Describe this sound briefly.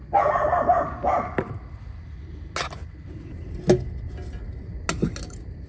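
Metal spoon and lids clinking and scraping against titanium camp pots, a run of sharp ticks.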